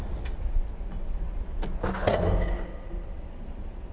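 BMX bike riding a concrete bowl: its tyres roll on the concrete with a low rumble, with a few sharp clicks and a louder clatter of knocks about two seconds in as the bike strikes the concrete.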